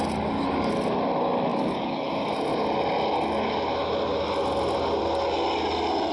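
Lockheed Constellation's four Wright R-3350 radial piston engines and propellers running loud and steady as the airliner flies low toward and over the listener.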